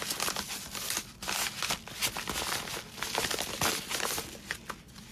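Padded paper mailer envelope crinkling and crackling as it is pulled open and a packaged stamp set is slid out of it, with many quick sharp rustles. The handling dies down about four and a half seconds in.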